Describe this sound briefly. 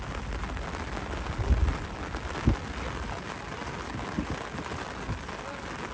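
Steady rain falling, a continuous even hiss, broken by a few short low thumps.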